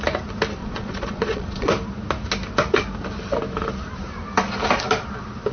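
Unboxing handling noise: irregular clicks, taps and light rustles as a neckband earphone's cable and earbuds are pulled out of their moulded packaging tray, with the sharpest knock about one and a half seconds in.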